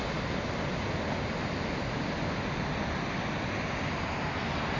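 Rough sea surf breaking and washing steadily onto a sand beach, the sea still churned up after a night storm.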